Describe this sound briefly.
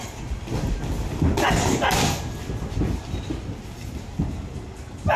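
Gloved punches landing in boxing sparring.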